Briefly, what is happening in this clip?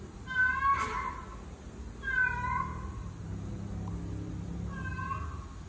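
A female cat in heat calling.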